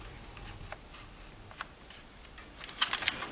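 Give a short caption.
Irregular sharp clicks and snaps of a punch-down tool seating network cable wires into a patch panel's terminal blocks, with rustling of the wires being handled between strikes.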